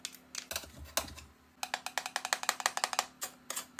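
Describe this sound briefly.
Long fingernails tapping and clicking on plastic and glass cosmetic containers: scattered single taps.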